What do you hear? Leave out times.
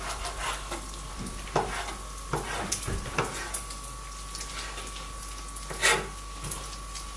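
Chef's knife cutting raw chicken breast on a wooden cutting board.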